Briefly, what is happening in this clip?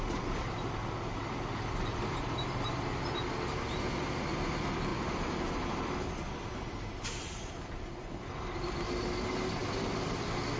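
Caterpillar 3406 inline-six diesel of a 1994 Ford L9000 truck running while driving, heard from the cab: a steady drone whose pitch drifts up and down.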